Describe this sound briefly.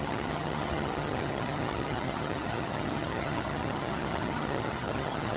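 Fast mountain river rushing over rocks in whitewater: a steady, even roar of water.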